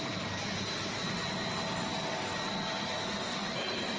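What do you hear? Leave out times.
HDPE/LDPE blown film extrusion line running: a steady whirring machine noise with a high whine.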